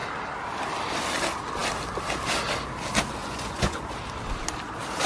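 Footsteps pushing through dry leaves and tangled undergrowth, the vegetation rustling steadily. A few sharp snaps of twigs breaking underfoot come in the second half.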